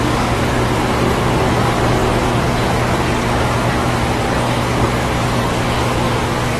Ln., Sec., Zhongyang N. Rd., Beitou Dist - Late at night
Late at night, Mew, Household washing machine next door sound, Traffic Sound, Zoom H6 M/S